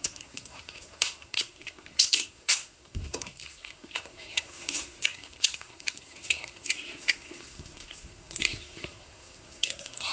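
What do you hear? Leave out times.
Close-miked eating by hand of fufu with ogbono soup: chewing and wet smacking mouth sounds, with many irregular sharp clicks.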